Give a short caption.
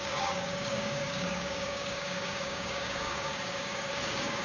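CNC plate drilling machine drilling a metal plate, its spindle running with a steady whine while liquid coolant sprays onto the bit.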